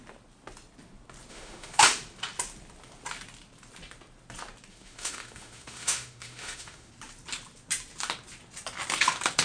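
Footsteps crunching on debris and broken material strewn across a floor, in irregular steps. The loudest crunch comes about two seconds in, and a quick run of crunches comes near the end.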